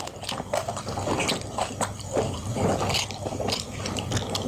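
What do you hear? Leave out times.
Close-miked eating: steady wet chewing and crunching of raw leafy greens with fried fish and rice, with lip-smacking and moist mouth sounds.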